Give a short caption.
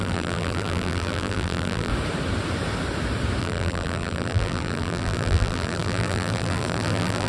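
Ocean surf breaking and washing in: a steady rushing wash that swells and eases.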